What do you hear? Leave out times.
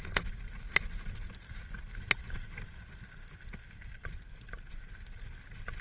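Mountain bike rolling downhill over loose gravel, heard from a handlebar-mounted camera: tyres crunching over stones with frequent sharp clicks and rattles from the bike over a steady low rumble of wind and ground vibration.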